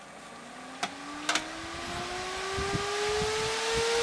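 A 280 CFM server fan, switched on by its temperature controller to cool the radios, spinning up: a whine that rises steadily in pitch and grows louder. Two sharp clicks sound about a second and one and a half seconds in.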